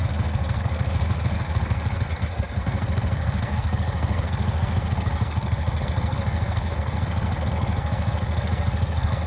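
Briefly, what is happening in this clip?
1947 Harley-Davidson Knucklehead's V-twin engine idling steadily, a loud, even low-pitched beat from its exhaust.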